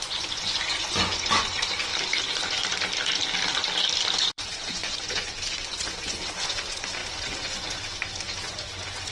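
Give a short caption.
Paneer kofta balls deep-frying in hot oil: a steady sizzle full of small crackles, with light clicks as a wire skimmer turns them in the pan.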